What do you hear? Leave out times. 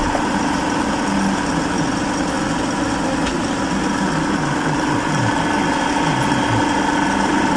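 Yarn winding machine running steadily, winding several strands of yarn together onto a bobbin, with an even motor hum.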